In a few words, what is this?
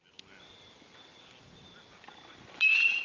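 baseball bat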